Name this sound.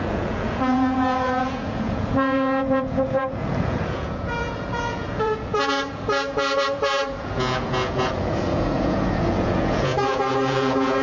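truck horn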